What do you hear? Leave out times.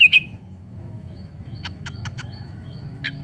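Brown-chested jungle flycatcher singing.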